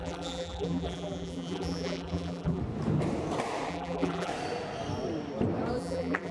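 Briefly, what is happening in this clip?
A squash rally: the ball struck by racquets and hitting the court walls in sharp, irregular knocks, with sports shoes squeaking in short high chirps on the wooden court floor.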